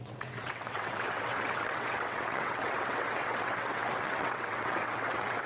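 Audience applauding: clapping that builds up over the first second, then holds steady.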